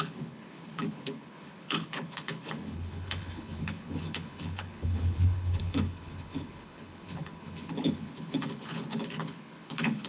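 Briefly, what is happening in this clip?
Irregular small clicks and rattles of hands working the Mercedes SLK230 Vario roof's flip-shelf flap mechanism, plastic and metal parts being handled while its tensioner rope is replaced.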